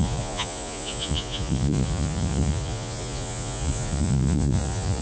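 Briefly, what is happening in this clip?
Steady high-pitched buzz of insects stridulating.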